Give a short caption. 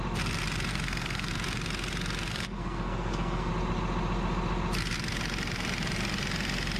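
John Deere 4640 tractor's six-cylinder diesel engine idling steadily.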